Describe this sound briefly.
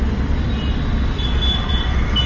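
Car cabin rumble of the engine and road, with several short high-pitched horn toots from the surrounding traffic.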